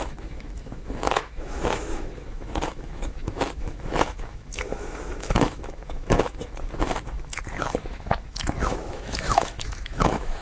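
Close-up crunching and chewing of powdery shaved ice, with a quick irregular run of sharp, crisp crunches, several a second. Played back slightly sped up.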